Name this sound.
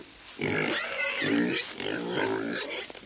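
pig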